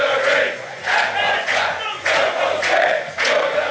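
A crowd of football supporters, all men, chanting and shouting together in loud repeated bursts, led by men standing above the crowd.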